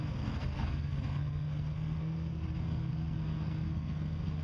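SUV engine running hard at a steady pitch under load as the truck pushes through deep mud.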